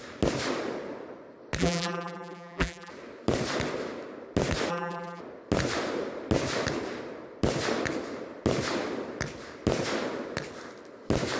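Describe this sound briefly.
Planet X Fireworks 'First Order' 25-shot consumer cake firing.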